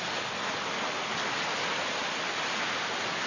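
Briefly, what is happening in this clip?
Recorded ocean surf: a steady wash of waves breaking on a beach, the original audio of the ocean video clip being played back.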